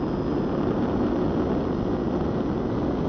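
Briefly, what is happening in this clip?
Onboard sound of a scratch-built twin-motor Twinsurfer model plane in flight: steady rushing wind noise over the on-board camera mic, with the hum of its propellers.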